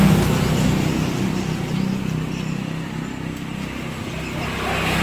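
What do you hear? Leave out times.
Evinrude 12 hp two-stroke outboard engine running.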